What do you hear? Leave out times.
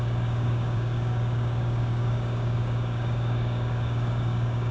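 Single-engine propeller plane's engine and propeller running steadily in flight, heard from inside the cabin as a loud, constant low hum that does not change.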